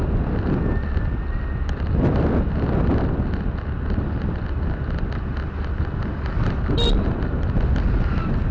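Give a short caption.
Steady road and engine rumble heard from inside a moving car, with wind noise on the microphone.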